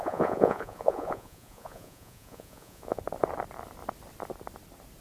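A fish hauled up through a hole in the ice and thrashing on the snow: a burst of wet scuffing in the first second and a half, then a run of short slaps about three seconds in.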